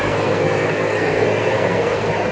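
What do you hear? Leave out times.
Side-by-side UTV's engine running steadily under throttle, heard from the driver's seat, its pitch rising and falling as the throttle changes.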